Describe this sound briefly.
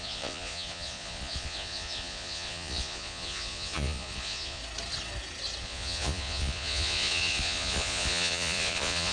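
Dacia Sandero Stepway car engine running at idle, a steady low rumble.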